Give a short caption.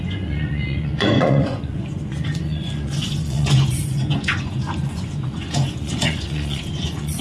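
Plastic paddle stirring and scraping a wet mix of grated cassava and palm sugar syrup in a glass bowl, with frequent small clicks and knocks against the bowl.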